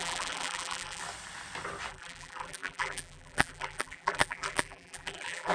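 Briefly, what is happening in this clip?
Masala gravy sizzling in a steel kadhai.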